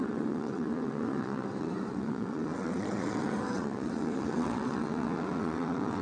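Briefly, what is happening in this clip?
A pack of BriSCA F1 stock cars' V8 engines running hard around the oval. They make a continuous loud drone, and its pitch keeps rising and falling as the cars lift and accelerate through the bends.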